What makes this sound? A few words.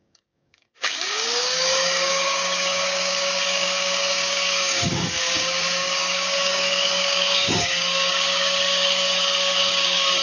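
angle grinder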